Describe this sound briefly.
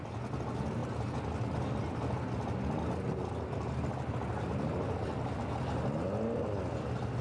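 Drag-racing street car engines running with a steady drone.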